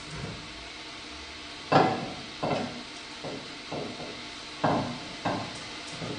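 Liquid nitrogen poured from a dewar into a plastic soda bottle, coming out in about seven uneven splashing spurts, each a sharp onset that quickly fades, beginning about two seconds in.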